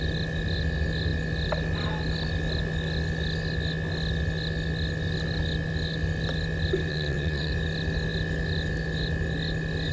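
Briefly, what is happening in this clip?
Night chorus of insects and frogs.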